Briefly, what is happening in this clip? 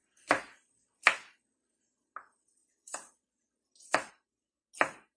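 Kitchen knife chopping garlic cloves on a wooden cutting board: separate sharp knife strikes at irregular intervals.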